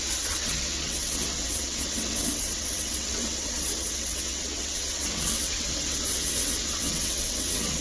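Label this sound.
faucet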